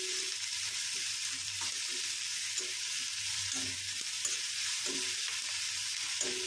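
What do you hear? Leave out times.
Chopped onions, garlic, ginger and green chillies sizzling in hot oil in a kadhai, a steady hiss, while a metal spatula stirs and scrapes them around the pan in short, irregular strokes. The onions are being sautéed until lightly browned.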